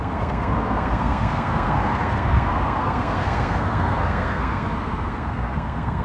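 Road traffic noise: tyre and engine sound from a passing car swells about a second in, peaks in the middle and fades away, over a steady background hum of traffic.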